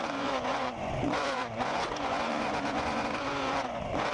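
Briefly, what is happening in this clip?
Motocross bike engine being ridden hard, revving up and dropping back again and again as the rider accelerates, shifts and brakes through the track's bends and jumps.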